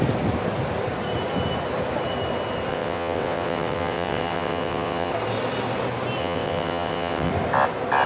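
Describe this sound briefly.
Steady din of heavy road traffic backed up in a jam.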